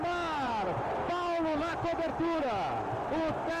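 Only speech: a male television commentator narrating the match in Portuguese, talking quickly and continuously.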